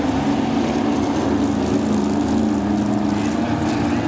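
Several dirt-track stock car engines running hard together as the pack drives through a turn, making a continuous loud drone.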